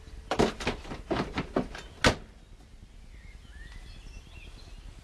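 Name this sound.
knocks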